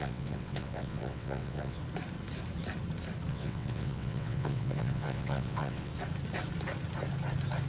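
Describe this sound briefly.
A nylon slotted spatula scraping and tapping against a non-stick wok as egg is stirred and scrambled.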